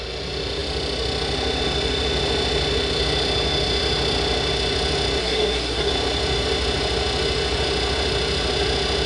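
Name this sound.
lathe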